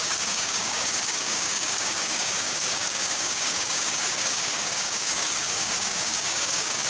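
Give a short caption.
Steady, heavy rain falling on foliage and fields, an even hiss of countless drops with no lull.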